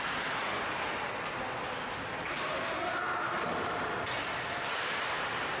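Echoing game noise in a large indoor hall: a steady hubbub of voices, broken by a few sharp knocks of a ball or puck striking.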